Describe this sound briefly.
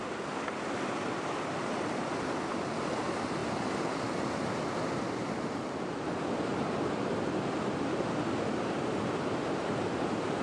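Whitewater river rapids at about 1700 cfs: a loud, steady rush of churning water.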